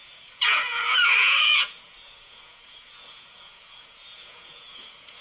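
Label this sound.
squirrel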